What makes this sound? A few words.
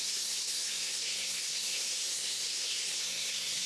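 bath tap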